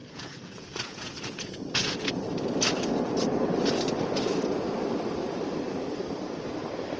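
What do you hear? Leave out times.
Sea waves breaking on a shingle storm beach.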